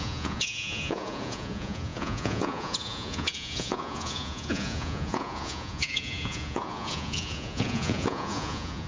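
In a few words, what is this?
tennis rally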